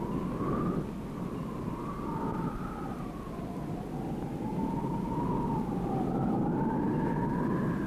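A faint high tone wavering slowly up and down, at times joined by a second, higher gliding tone, over a low hiss.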